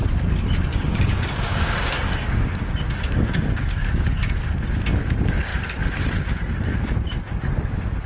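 A vehicle moving along a rough mountain road: a steady, loud low rumble of engine and road noise, with wind buffeting the microphone and scattered small rattles.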